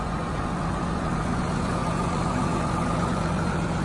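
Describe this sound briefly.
2006 New Holland TM175 tractor's six-cylinder diesel engine idling steadily.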